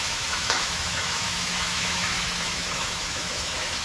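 Fish frying in hot oil over a propane burner: a steady sizzle that stops abruptly near the end.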